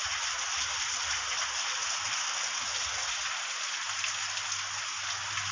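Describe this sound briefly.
Heavy rain falling steadily, splashing into puddles and pouring off roof edges.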